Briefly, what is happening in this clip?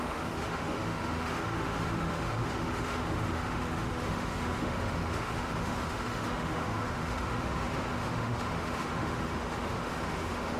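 Tractor engine running steadily, with a fast, even chugging beat and no change in speed.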